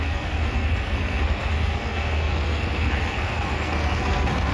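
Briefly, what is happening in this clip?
John Deere 4020 tractor's inline six-cylinder engine running steadily under load while pulling a moldboard plow through the soil.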